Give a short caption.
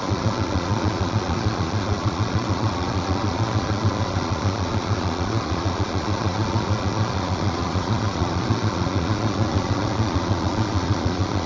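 A steady low machine hum with a fast, even throb, unchanging throughout.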